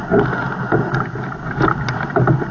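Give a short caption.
Fat bike riding over rough ground.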